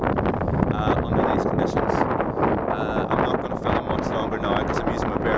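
High wind buffeting the microphone in heavy, continuous gusts, with rapid flapping of a North Face Mountain 25 tent's nylon flysheet under the wind.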